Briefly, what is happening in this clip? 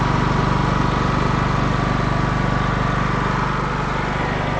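Rebuilt Honda 6500 generator's engine running steadily with no load on its first run after reassembly.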